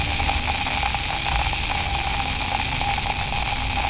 Poznan, Jezyce district, at the office - ginseng tab
everyday office routine - dissolving a ginseng tab in a glass of water.
Poznań, Poland